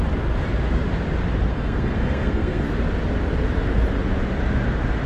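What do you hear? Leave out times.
Steady road noise from a car driving through city traffic: a constant low rumble of engine and tyres.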